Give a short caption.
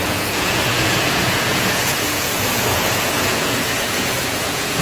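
Lionel O gauge model trains running on three-rail tubular track, a steady rumbling rattle of wheels and motors.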